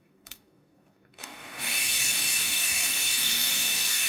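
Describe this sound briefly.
Cordless drill turning the X-axis ball screw of a homemade CNC router to test how freely the carriage runs on its V-groove bearings.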